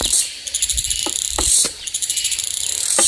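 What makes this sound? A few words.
cricket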